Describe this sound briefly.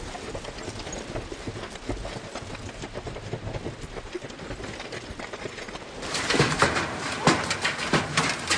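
Hailstones pelting a car, heard from inside the cabin behind a hail-shattered windshield: a dense, rapid run of dull knocks.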